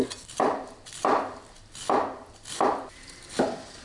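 Cleaver chopping radish greens on a wooden table: about six chops in four seconds at an uneven pace, each a sharp knock of the blade through the leaves onto the wood.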